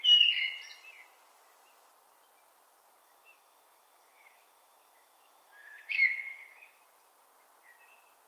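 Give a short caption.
Common blackbird singing.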